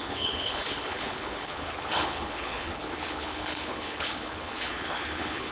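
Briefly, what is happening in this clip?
Mustard seeds and cumin seeds frying in hot oil in an aluminium kadhai: a steady sizzle with scattered sharp pops as the seeds crackle.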